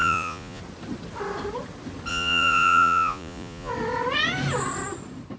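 Kittens mewing faintly: a few thin, high-pitched mews about a second apart, the last one rising and then falling, before the sound cuts off near the end.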